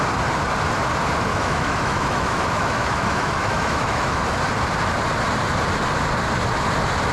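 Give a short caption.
Water rushing and churning down the stepped overflow of a dam, close by.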